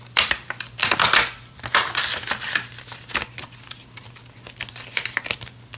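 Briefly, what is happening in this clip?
Paper banknotes rustling and snapping in quick, irregular bursts as they are counted and handled.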